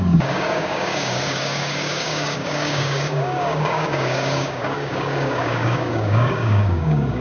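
Off-road 4x4 vehicle's engine running at steady revs, then revving up and down near the end, over a steady rushing noise.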